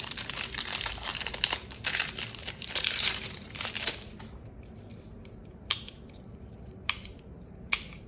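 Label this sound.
plastic packaging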